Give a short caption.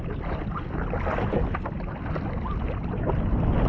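Wind rushing over the microphone and water splashing against a kayak at sea: a steady rushing noise with small scattered knocks and splashes.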